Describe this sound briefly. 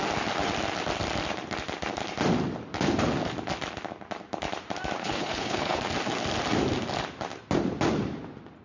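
A long string of firecrackers going off in a rapid, continuous crackle.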